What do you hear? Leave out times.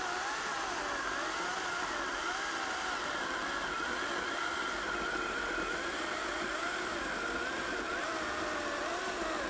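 AEG 58-volt battery chainsaw cutting through a thick log, its motor's whine rising and falling in pitch as the chain works under load.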